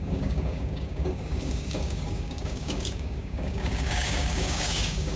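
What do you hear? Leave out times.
Rolled oats poured from a cup into a bowl.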